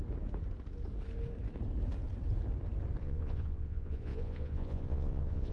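Wind rushing over the microphone and tyre rumble from a Onewheel GT rolling over a dirt trail, with the board's hub motor whining faintly and its pitch rising and falling as the speed changes.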